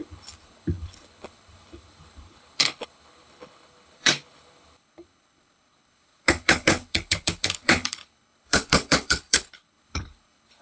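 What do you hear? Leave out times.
Clicks, clinks and knocks of hand tools and steel rifle parts on a workbench.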